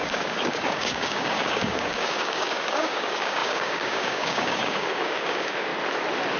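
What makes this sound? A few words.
plough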